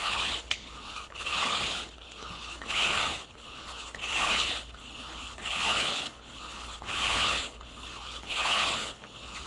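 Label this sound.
carpet rake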